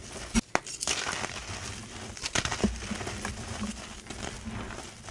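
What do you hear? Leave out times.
Hands crushing and crumbling reformed gym chalk: dense crunching and crackling of powdery chalk, with frequent sharp snaps as pieces of block break.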